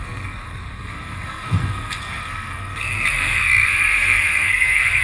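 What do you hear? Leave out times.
Indoor ice rink ambience: a steady hiss with a couple of faint clicks.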